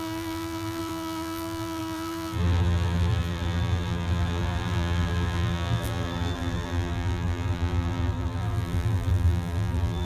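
Compressed natural gas station in operation, with gas flowing through the dispenser and compressors building pressure while vehicles refuel. It starts as a steady whine of several tones, then about two and a half seconds in jumps to a louder, steady low rumble.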